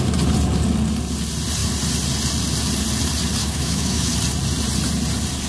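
Freshly added sliced pork and minced garlic frying in a little oil in a frying pan: a steady sizzle as the raw meat starts to cook.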